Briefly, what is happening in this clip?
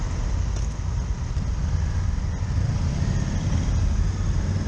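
Honda Africa Twin adventure motorcycle's parallel-twin engine running at low road speed, a steady low rumble, with other adventure motorcycles riding close by.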